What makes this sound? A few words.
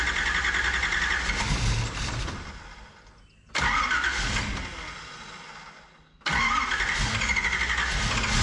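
car engine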